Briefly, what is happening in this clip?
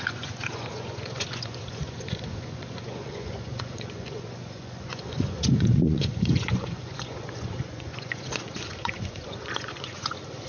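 Hands digging and squelching in wet mud while picking up small fish: a string of short, irregular wet clicks and smacks.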